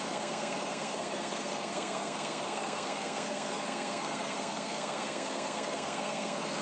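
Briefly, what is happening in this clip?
Diesel-engine-driven homemade table circular saw ripping a large wooden beam.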